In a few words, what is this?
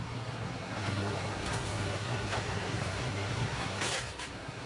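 kitchen noise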